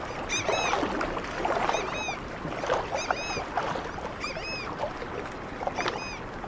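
A bird calling repeatedly, short arched chirps with a ringing, overtone-rich quality, roughly one to two a second, over a steady soft hiss of outdoor background.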